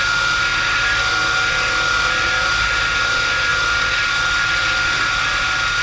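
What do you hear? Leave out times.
End mill in a CNC-converted Grizzly G0704 milling machine taking a full-depth finishing profile pass around an aluminum part, with a steady high whine over a cutting hiss.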